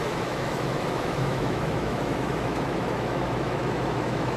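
Automatic car wash spray pouring and drumming over the car, a steady rushing wash of water heard from inside the closed cabin.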